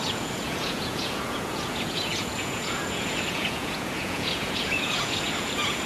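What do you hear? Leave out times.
Outdoor wildlife ambience: a dense chatter of small bird calls.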